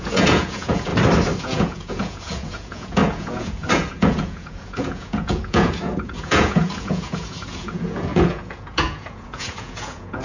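Sponge scrubbing soapy plastic refrigerator shelves and frames in a stainless steel sink: irregular rubbing strokes, with a few sharp knocks as the plastic pieces are handled.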